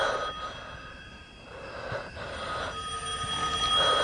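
A telephone ringing faintly, its ring coming and going and growing louder near the end.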